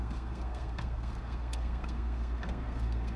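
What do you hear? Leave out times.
A hand screwdriver driving a screw into a wooden frame joint.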